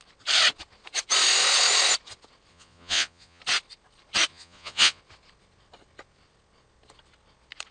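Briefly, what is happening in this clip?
Cordless power driver run in a string of short bursts, driving screws into a square wooden block mounted on a wood lathe.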